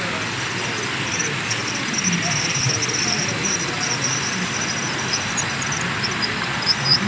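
OO-gauge model train passing close by: two Bachmann Class 57 diesel locomotives hauling Hornby Vee tank wagons, making a steady rolling rumble and rattle on the track. High-pitched squeaks come through and grow more frequent near the end.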